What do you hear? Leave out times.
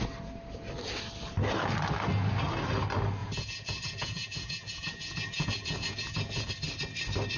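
Wooden-handled wire brush scrubbed back and forth over a fresh stick weld on a stainless steel tube, cleaning off slag and discoloration.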